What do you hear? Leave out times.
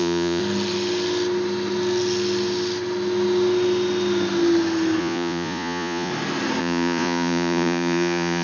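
Heel scouring machine running with a steady motor hum while a boot's stacked leather heel is pressed against its spinning abrasive drum, each pass giving a harsh sanding hiss.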